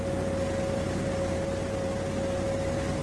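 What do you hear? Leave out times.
A large machine running with an unbroken drone and a constant high whine, loud enough to mask the TIG welding arc.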